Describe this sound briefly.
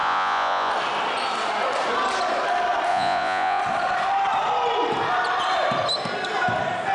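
Basketball bouncing on a hardwood gym floor during play, under a steady din of many spectators' voices and shouts echoing in a large gymnasium.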